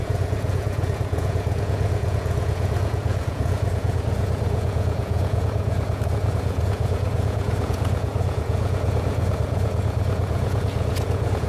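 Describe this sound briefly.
Harley-Davidson CVO Road Glide Ultra's 110-cubic-inch Screamin' Eagle Twin Cam V-twin idling steadily.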